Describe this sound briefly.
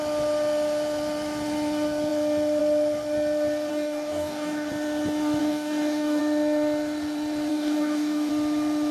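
CNC wood-carving machine's spindle whining as it carves wood.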